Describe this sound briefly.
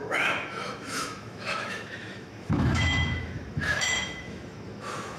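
Metal gym weights clanking.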